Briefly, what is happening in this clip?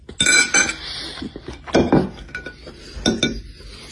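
A person crunching and chewing french fries, in four short loud bursts of crunching.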